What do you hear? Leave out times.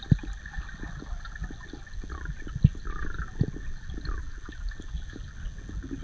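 Underwater ambience through a camera housing: a muffled low rumble with scattered sharp clicks and crackles.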